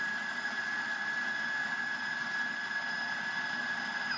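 Electric espresso grinder running, grinding coffee beans into a portafilter: a steady high motor whine over a gritty grinding noise, winding down in pitch and stopping near the end.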